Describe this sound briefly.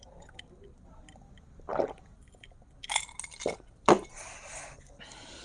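Drinking a glass of liquor: soft swallowing sounds.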